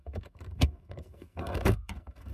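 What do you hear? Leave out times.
Plastic trim panel on the side of a car's centre console being pried loose with a plastic trim tool: a string of irregular snaps and clicks as its clips let go, with short bouts of plastic scraping and rattling.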